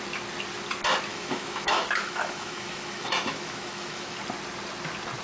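Chicken pieces deep-frying in a pot of oil, a steady sizzling hiss. A spoon clatters sharply against a frying pan three times, about a half, one and a half and three seconds in, as hot chili sauce is spooned into the sauce.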